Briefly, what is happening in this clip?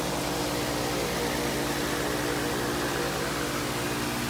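Viking aircraft engine of a Rans S-12 running steadily, a dense drone of several steady tones.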